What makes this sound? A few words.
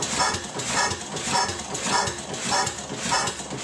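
hit-and-miss engine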